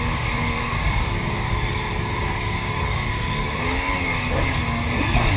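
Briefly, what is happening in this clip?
Jet ski engine running steadily at speed, with the rush of water spray and wind.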